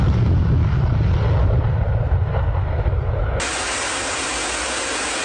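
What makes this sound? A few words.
jet engine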